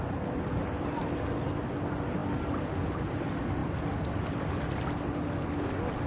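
Steady rush of wind and water aboard a felucca sailboat under way, with a faint steady hum underneath.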